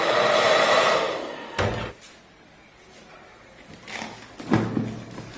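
An automatic bazooka bubble gun's fan motor running with a steady whir for about two seconds, then a thud as a cardboard box is set down on a table. A few knocks and rubs follow as the box is turned over by hand.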